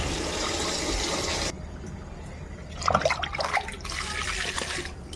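Water poured from a container onto potted plants and their soil: a steady splashing pour that stops abruptly about one and a half seconds in, then a few sharper splashes and another short pour.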